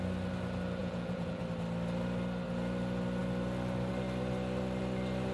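1984 Yamaha Bravo snowmobile's single-cylinder two-stroke engine running steadily while the sled is under way.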